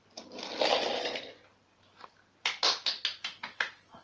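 Small toy train pushed along a wooden railway track: a brief rolling rasp, then a quick run of about eight sharp clicks and knocks, the first the loudest.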